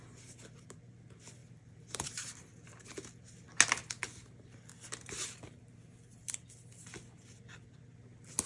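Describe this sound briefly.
Double-sided adhesive tape (Tear & Tape) being torn by hand and pressed onto cardstock: faint, scattered tearing and crinkling.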